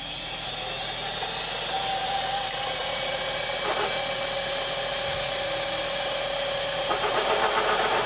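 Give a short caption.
Small benchtop metal lathe running.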